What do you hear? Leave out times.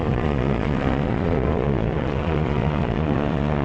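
Litre-class sport motorcycle engine heard from the rider's seat at speed, its pitch repeatedly rising and falling as the throttle is opened and rolled off through the bends, over a dense rush of wind noise.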